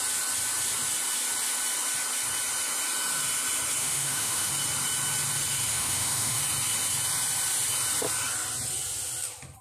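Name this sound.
blower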